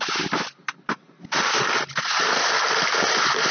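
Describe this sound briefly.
Wrapping on a packed item crinkling and crackling as it is pulled open by hand: a few sharp crackles.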